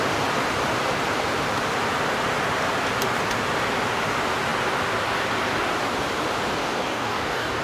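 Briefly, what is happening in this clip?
Heavy rain falling, a steady hiss throughout.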